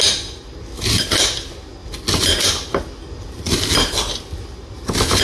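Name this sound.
knife chopping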